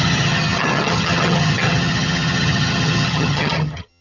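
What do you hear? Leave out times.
Mecalac 8MCR midi excavator's diesel engine running at a steady speed while the machine slews its upper structure and works its boom and arm, with a few sharp knocks along the way.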